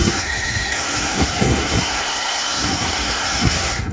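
Battery-powered cordless pressure washer running, its small electric motor and pump whirring under the steady hiss of the water jet spraying against a boat hull. The sound cuts off sharply near the end.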